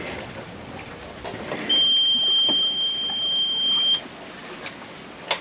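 A boat's engine panel alarm buzzer sounds one steady high-pitched beep for about two seconds, cutting off suddenly, as the auxiliary engine is switched off. Wind and water noise lies underneath, with a couple of faint knocks.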